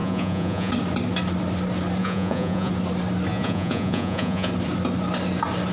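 Noodles being stir-fried in a wok over a gas flame: a steel ladle and spatula scrape and clank against the pan at irregular intervals over a steady low hum, with the food sizzling.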